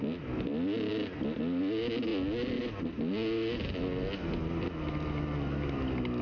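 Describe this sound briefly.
Dirt bike engine revving up and down over and over as the rider accelerates and shifts gears on a rough trail.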